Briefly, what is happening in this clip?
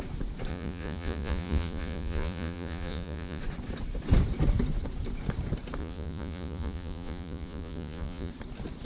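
A pony-drawn driving cart rolling over a tarmac path, its wheels and fittings rumbling and rattling steadily with many small clicks, the Shetland pony's hooves among them.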